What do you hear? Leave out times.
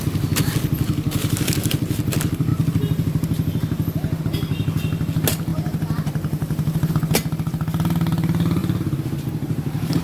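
A motorcycle engine running steadily while the bike rides along a street, heard from on the bike, with scattered knocks.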